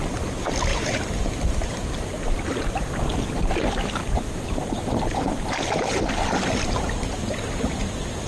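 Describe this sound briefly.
Water splashing in a shallow river as a hooked Iberian barbel thrashes at the surface. There are several short bursts of splashing.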